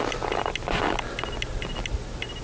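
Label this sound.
footsteps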